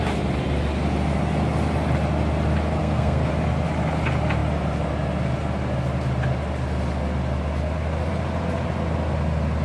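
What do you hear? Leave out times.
Diesel engine of a Timberjack forestry forwarder running steadily with a low hum.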